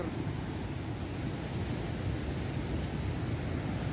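Cold lahar from Semeru, a flood of muddy water carrying stones and wood, rushing past in a steady deep rushing noise.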